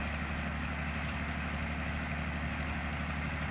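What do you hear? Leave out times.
Rolls-Royce Merlin V12 aero engine on a display stand, running with its propeller turning. It idles steadily.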